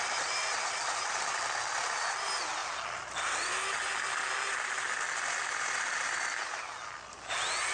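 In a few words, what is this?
power tool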